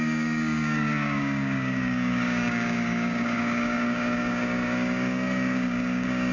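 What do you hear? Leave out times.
2012 Triumph Street Triple R's 675 cc inline-three engine heard from on board at track pace, its note sweeping down and back up again and again as the rider rolls off into corners and accelerates out, with sudden steps in pitch at gear changes.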